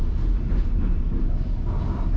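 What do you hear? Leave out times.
Passenger train rumbling steadily along the track, heard from aboard, with scattered short clicks and knocks.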